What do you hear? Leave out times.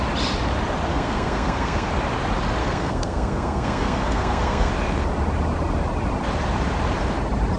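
Steady heavy rain, with a low rumble of wind on the microphone.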